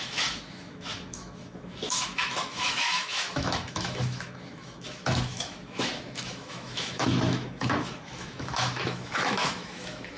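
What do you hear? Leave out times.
Babies feeding themselves at breakfast: scattered small knocks and clatter with a few brief baby noises.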